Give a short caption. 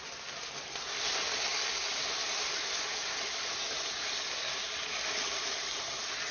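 Diced raw chicken sizzling in hot oil in a wok, stirred with a wooden spatula.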